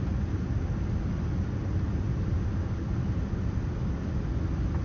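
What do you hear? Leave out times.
Steady low rumble inside a Boeing 787-9 airliner's cabin: engine and airflow noise holding even.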